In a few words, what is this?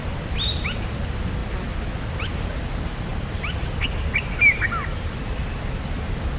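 insects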